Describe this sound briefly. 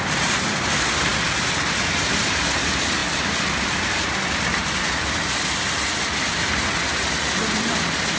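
Haitian XL-200 rollover car wash spraying water and scrubbing a car with its rotating soft brush: a steady rain-like hiss of spray and brush on the bodywork.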